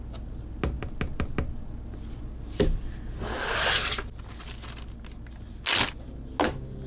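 Hands handling a plastic bottle on a cutting mat: light taps, a knock and a brief swish as it is moved. Then a plastic zip-lock bag is pulled open with two short, sharp, loud rips, the loudest sounds here.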